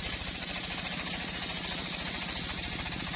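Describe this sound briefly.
Homemade circular sawbench running and ripping a log lengthwise: a steady mechanical drone with the noise of the blade cutting through the wood.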